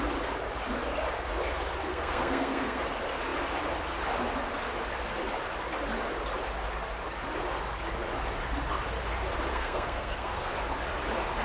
Utena, Lithuania, under the bridge